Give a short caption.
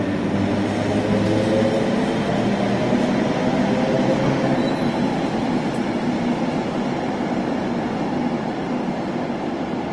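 SNCB electric multiple-unit train pulling out of an underground platform.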